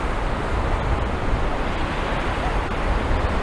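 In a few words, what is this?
surf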